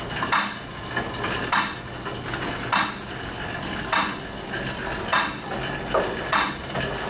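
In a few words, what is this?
exercise bike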